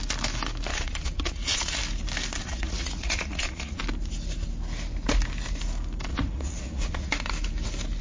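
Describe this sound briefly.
Hands crushing and crumbling blocks of dyed gym chalk and loose chalk powder: dense, irregular crunching and crackling with sharper snaps now and then.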